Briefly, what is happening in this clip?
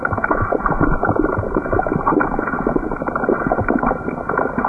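Steak frying in oil in a frying pan, a steady crackling sizzle.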